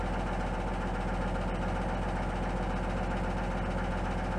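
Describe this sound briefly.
Cummins NTC 14-litre inline-six diesel engine of a Freightliner FC60 dump truck idling steadily.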